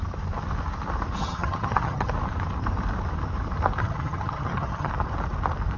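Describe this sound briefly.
Vehicle driving over a rough dirt and gravel track: a steady low rumble with frequent small knocks and rattles as it bounces along.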